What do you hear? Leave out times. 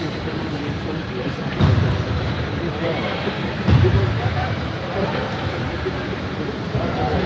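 Power wheelchair football in play: a steady hubbub of players' and spectators' voices, with about six dull thuds spread through it as the ball is struck by the chairs' foot guards.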